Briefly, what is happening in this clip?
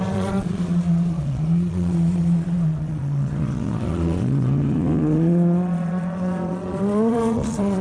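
Folkrace cars racing on a dirt track, their engines revving up and falling back again and again through gear changes and corners, with two or more engines overlapping at different pitches.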